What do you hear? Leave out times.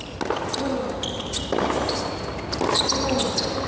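Tennis rallies on a hard court: sharp racket strikes and ball bounces at an irregular pace.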